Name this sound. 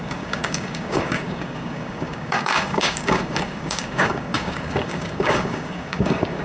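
slime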